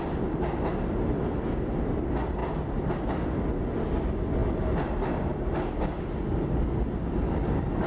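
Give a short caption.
A New York City subway A train rolling through an underground station: a steady rumble from the wheels and motors, with wheels clicking over the rail joints.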